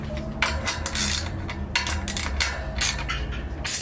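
An irregular string of small metallic clinks and clicks as hand tools and the air chuck are handled at a BMX front wheel, just after the axle nut is tightened with a wrench.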